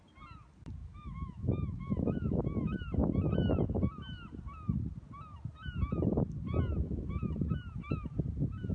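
A flock of birds calling over and over, many short arching calls overlapping one another. Underneath is a low rumble that swells and fades, loudest from about two to four seconds in.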